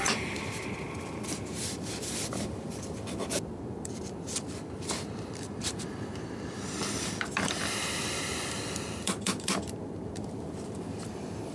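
A pen scratching and rubbing on paper, with scattered small handling clicks. About nine seconds in come three sharp clicks in quick succession, the loudest sounds here.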